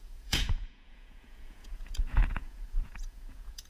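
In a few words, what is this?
gunshot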